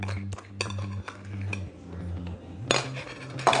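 Metal spoon clinking and scraping in a small stainless-steel bowl of mayonnaise, with light scattered taps and two louder scrapes near the end.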